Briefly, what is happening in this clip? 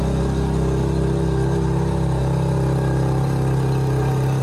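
Ferrari 430 Scuderia's flat-plane-crank V8 running at a steady idle.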